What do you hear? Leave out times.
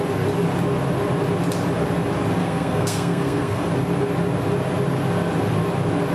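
Vacuum pump running steadily with a constant mechanical hum, pulling vacuum on the bagged panel during resin infusion. A few brief high ticks sound over it.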